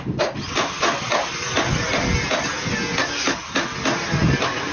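Sharp, evenly spaced knocks, about three a second, from hand work on a steel rebar cage, growing fainter toward the end over a steady hiss.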